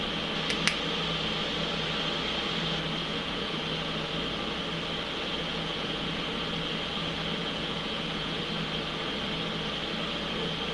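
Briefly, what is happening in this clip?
TIG welding thin CP2 titanium at 25 amps on an Eastwood TIG 200: a steady hiss and hum from the arc, the argon shielding and backing gas, and the welder running.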